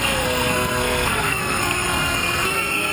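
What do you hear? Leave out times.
Model airplane's motor and propeller whine, heard from on board with wind rush over the airframe.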